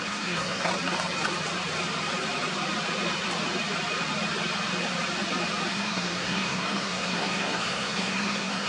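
Steady, faint background hiss with a low hum underneath, and no distinct event.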